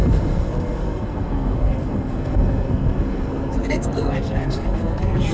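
Engine and tyre-road noise inside the cabin of a prototype semi-autonomous Cadillac SRX, running steadily as the car accelerates on its own back toward its set cruising speed after the car ahead has moved out of the lane.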